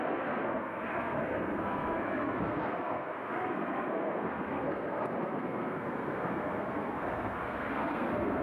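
Boeing 787-9 airliner's GEnx-1B turbofans at takeoff power as it climbs out: a steady, loud jet roar.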